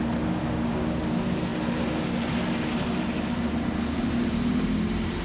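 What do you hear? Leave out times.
Road traffic: a steady wash of passing cars with a continuous engine hum.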